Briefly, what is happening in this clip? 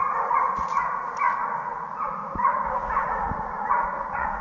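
A pack of hunting hounds baying in full chase on a deer, many voices overlapping into a continuous din.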